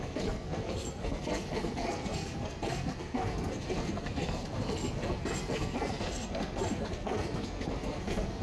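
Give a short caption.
Indian Railways passenger coaches rolling past with a steady rumble and rapid clickety-clack over the rail joints.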